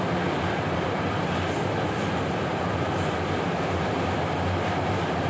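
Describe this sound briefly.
Chengdu Metro Line 1 subway car running between stations, heard from inside the car: a steady rumble of wheels on rail and running gear through the tunnel.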